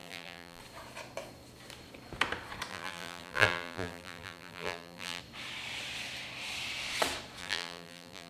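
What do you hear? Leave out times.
Stiff paper and cardboard being handled on a wooden table: a printed wall calendar slid out of its cardboard backing.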